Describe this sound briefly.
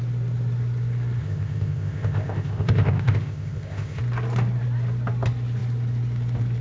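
Steady low hum of a live-fish tank's water circulation pump.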